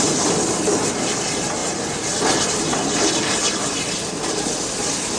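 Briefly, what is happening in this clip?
Great Western steam locomotive under way, heard from its footplate: the engine running, with the clatter of its wheels on the rails and irregular sharp knocks.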